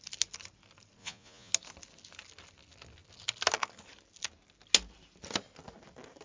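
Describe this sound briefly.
Gloved hands knotting and handling an inflated rubber balloon: irregular rubbery squeaks, crinkles and clicks.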